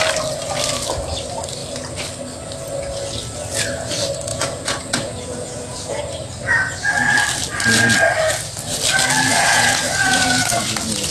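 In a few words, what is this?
rooster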